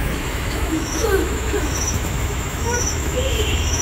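Night insects calling: one gives a short, high chirp about once a second over a steady high insect drone. A few faint short low calls come about a second in.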